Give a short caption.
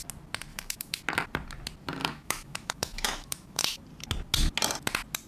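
Plastic model kit parts being handled and snapped together: irregular sharp clicks and taps of hard plastic on plastic, with short scratchy rubs as pieces are fitted and set down on a cutting mat.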